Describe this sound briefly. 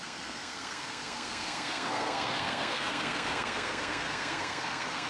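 Cicadas buzzing steadily.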